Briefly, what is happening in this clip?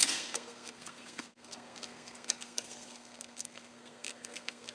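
Nylon zip ties being pulled tight through their ratcheting heads around a 3D-printed plastic leg, in several short zipping rasps with small plastic clicks and handling noises between them. A faint steady low hum lies underneath.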